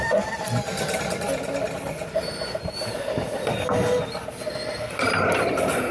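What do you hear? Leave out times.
Homemade exercise machine being worked against its 140-pound garage door spring, with creaking and squeaking from the spring and the sliding iron pipe handles. A few sharp clicks break in.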